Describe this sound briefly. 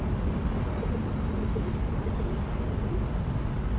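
Steady low rumble of road traffic in the background.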